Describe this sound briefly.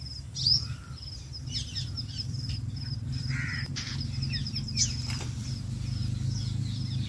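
Assorted outdoor bird calls: short chirps and calls scattered throughout.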